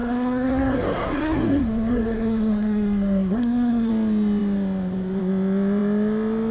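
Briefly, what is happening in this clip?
Sport motorcycle engine heard from the rider's helmet, over steady wind noise. Its note climbs slowly under throttle and drops abruptly at gear changes, several times over.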